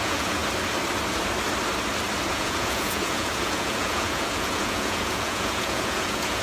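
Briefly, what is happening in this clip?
Heavy rain falling, a steady unbroken hiss.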